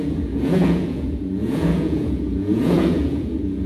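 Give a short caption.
Chevrolet Corvette C8 Stingray's 6.2-litre LT2 V8 idling steadily.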